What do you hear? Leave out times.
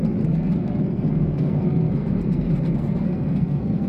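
Steady cabin drone of a Boeing 747-8 airliner in cruise: engine and airflow noise heard from a seat inside the cabin, a low, even rumble.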